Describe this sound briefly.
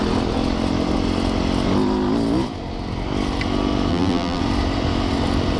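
Yamaha YZ450FX dirt bike's single-cylinder four-stroke engine running under load on a trail ride, its pitch rising and falling with the throttle.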